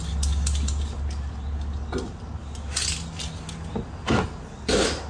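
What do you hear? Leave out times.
Metal hand tools clinking and clanking as they are picked up and handled, with scattered light clicks and a few sharper knocks.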